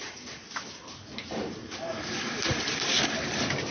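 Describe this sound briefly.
Scattered handling noises: light clicks, taps and rustles.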